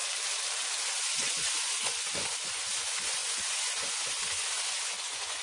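Chicken wings sizzling in hot oil in a wok with Shaoxing wine just added, a steady hiss, as they are stirred with a spatula.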